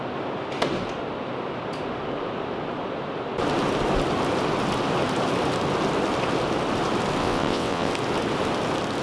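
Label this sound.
rain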